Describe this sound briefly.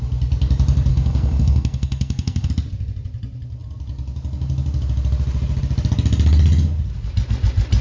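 A motorcycle engine running with a rapid, even thudding exhaust beat as the bike rides along. It grows louder and fades several times.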